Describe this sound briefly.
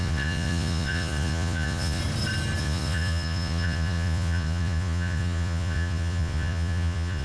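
CN diesel freight locomotives passing close by, their engines running with a steady low drone under the rumble of the train rolling over the rails.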